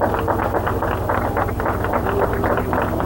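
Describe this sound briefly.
Audience applauding: many hands clapping in a dense, steady patter, with faint voices underneath.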